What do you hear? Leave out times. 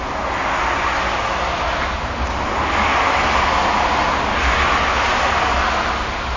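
A road vehicle passing by.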